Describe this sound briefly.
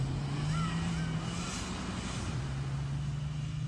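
Side-by-side UTV engine running at a steady drone.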